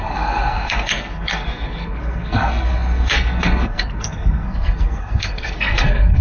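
Scattered light clicks and taps of gloved hands handling the metal frame and swing-arm pivot area of a motorcycle, about eight irregular clicks over a low rumble.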